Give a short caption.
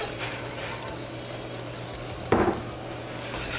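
Wire whisk beating and scraping against a metal saucepan while milk is whisked into a flour-and-butter roux for a cheese sauce, with stretches of rapid ticking strokes.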